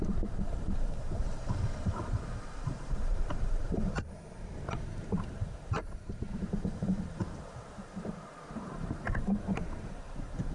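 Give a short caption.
Underwater camera sound on a breath-hold dive: a low rumbling water noise with scattered sharp clicks and knocks.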